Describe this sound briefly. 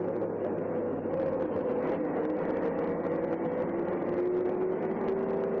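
Diesel engine of a MAN SL 202 city bus with a ZF manual gearbox, running steadily under way. Its pitch rises and falls several times as the revs change.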